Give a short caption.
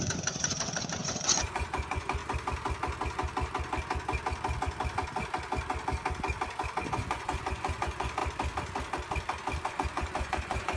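Small model engine on a homemade RC tractor running steadily with an even chugging beat.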